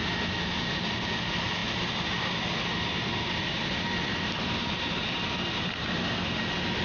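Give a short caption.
Jet engines of a four-engined airliner running at taxi power: a steady, loud, high whine with several held tones over a rushing noise.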